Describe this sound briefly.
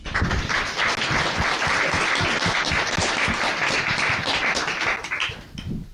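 Audience applauding.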